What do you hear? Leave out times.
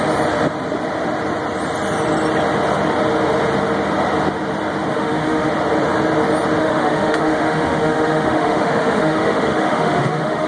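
Large mobile boat hoist (travel lift) holding a yacht in slings, its engine and hydraulic drive running with a steady drone.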